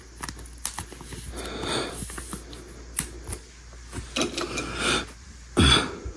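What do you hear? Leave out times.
Trading cards being handled and set into a plastic display stand: scattered light clicks, taps and soft rustles.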